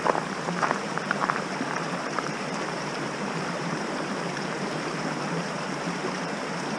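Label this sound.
creek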